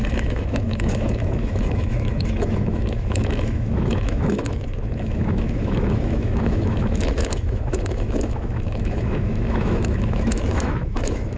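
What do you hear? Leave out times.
Wind rushing over the microphone of a camera riding on a Specialized Enduro Comp mountain bike descending a dirt trail at speed, with a steady rumble of tyres on dirt. Frequent short clatters and clicks from the bike rattling over bumps run through it.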